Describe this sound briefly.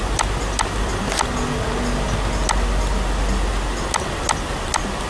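Computer mouse and keyboard clicks: eight short, sharp clicks at uneven intervals over a faint low hum.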